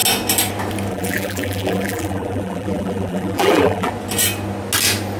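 A steel spoon clinking and knocking against a ceramic bowl while mixing powder with milk: a few light clicks, then two sharp knocks about a second and a half apart in the second half, the first the loudest, over a low steady hum.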